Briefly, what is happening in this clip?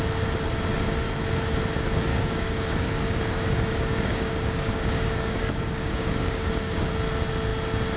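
The motor and propeller of an FPV model airplane in flight, heard from its onboard camera: a steady hum at one pitch.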